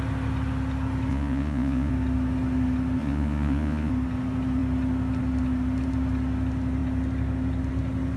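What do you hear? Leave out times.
Laden semi-truck's diesel engine running steadily while driving, heard from inside the cab.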